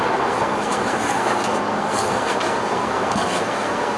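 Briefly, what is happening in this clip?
A kitchen knife worked through the hard stem end of a large melon's rind, giving a few faint scrapes and crunches over a steady outdoor background hum.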